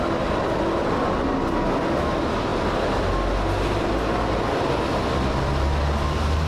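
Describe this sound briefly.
Shanghai maglev train running past.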